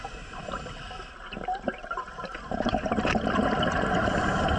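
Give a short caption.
Scuba divers breathing through their regulators underwater.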